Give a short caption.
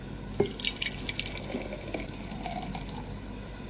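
Thick red smoothie poured from a blender jug into a glass jar.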